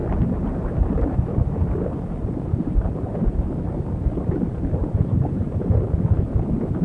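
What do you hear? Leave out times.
Strong sandstorm wind buffeting a phone microphone: a constant low, gusty rumble.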